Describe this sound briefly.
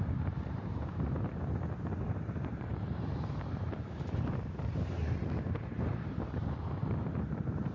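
Wind buffeting the microphone over the road noise of a moving vehicle, a loud, steady rush.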